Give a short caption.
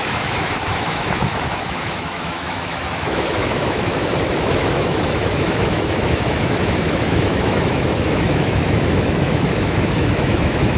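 Steady rushing noise of Niagara's Horseshoe Falls pouring into its plunge basin, with wind buffeting the microphone.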